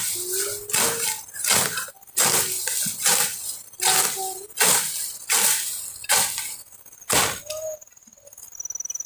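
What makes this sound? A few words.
hand tool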